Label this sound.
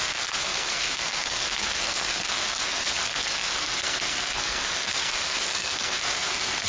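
rain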